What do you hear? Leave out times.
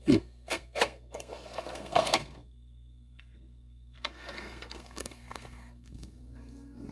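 Open 1984 JC Penney 5053 VHS VCR running with a steady hum while its tape transport mechanism gives scattered clicks and clunks.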